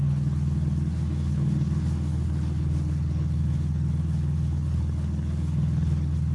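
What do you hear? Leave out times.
Toyota Supra Mk4's naturally aspirated 2JZ-GE 3.0-litre inline-six idling steadily with a deep, even exhaust note.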